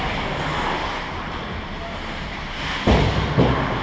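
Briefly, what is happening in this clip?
Ice hockey game in an indoor rink.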